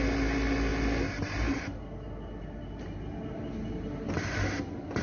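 Industrial overlock sewing machine running at speed as fabric is fed through it. It stops about two seconds in, then runs again in a few short spurts.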